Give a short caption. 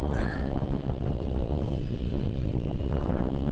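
Strong wind buffeting the microphone, with breaking surf behind it.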